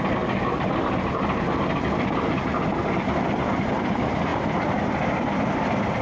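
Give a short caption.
Ilyushin Il-14's Shvetsov ASh-82T radial piston engine running steadily on the ground, its propeller turning, heard close up.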